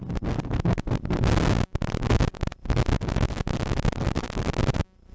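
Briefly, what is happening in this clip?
Rally car at speed on a snowy stage, recorded in-car with an overloaded microphone: a harsh, distorted noisy roar with brief dropouts.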